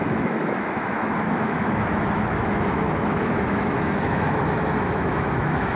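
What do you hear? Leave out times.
Steady highway traffic noise: a continuous rush of cars and trucks on the road, with the low hum of their engines shifting now and then.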